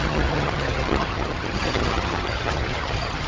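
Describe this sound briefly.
Gusty wind rumbling on the microphone over surf washing against jetty rocks.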